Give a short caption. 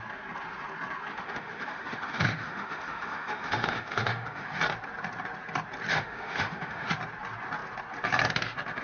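Glass marbles rolling around the clear plastic funnel bowls of a marble run: a steady rolling whir with many sharp clicks as the marbles strike the plastic and each other.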